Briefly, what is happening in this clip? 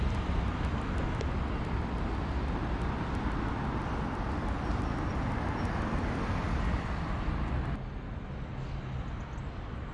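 Road traffic going by.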